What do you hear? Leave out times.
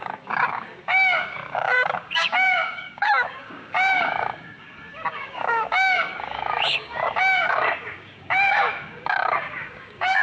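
Demoiselle cranes calling.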